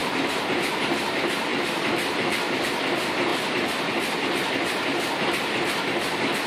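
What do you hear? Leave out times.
HSLJ-450X2 high-speed bag-on-roll vegetable bag making machine running at production speed.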